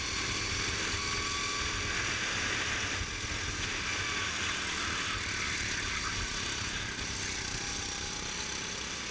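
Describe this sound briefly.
Single-cylinder go-kart engine heard from onboard the kart, its pitch rising and falling with the throttle through the corners over a steady low rumble.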